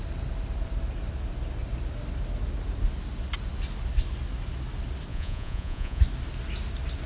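A few short, high bird chirps in the middle, over a steady low rumble of wind on the microphone.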